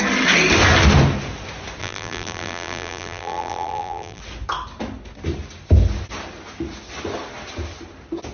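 Handling noises in a small room: scattered light knocks and one heavy thump about two-thirds of the way through, after a louder sound carried over from before cuts off about a second in.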